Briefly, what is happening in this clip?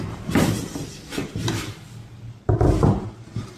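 Food being worked by hand on a wooden surface: continuous rubbing and scraping.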